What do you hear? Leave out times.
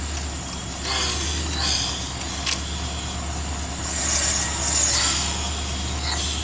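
Steady low drone of a pickup truck's engine and road noise heard inside the cab while driving slowly.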